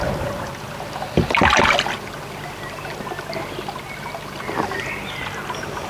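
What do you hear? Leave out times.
Water splashing in a plastic bowl as a koi is held and handled in it.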